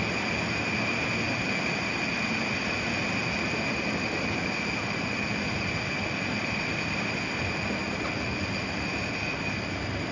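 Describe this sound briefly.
Cable-hauled Great Orme Tramway tramcar running toward the listener on its rails.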